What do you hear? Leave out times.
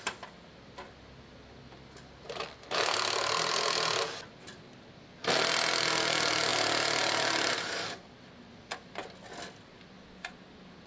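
Cordless impact driver hammering at a rusted bolt on a steel tank dashboard in two bursts.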